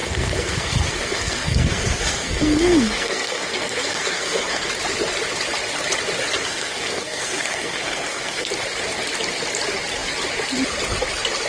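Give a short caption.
Shallow stream flowing steadily.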